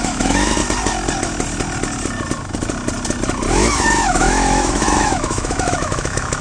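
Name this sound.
motorcycle engine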